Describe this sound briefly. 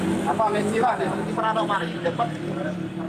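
Indistinct voices talking, over a steady low hum.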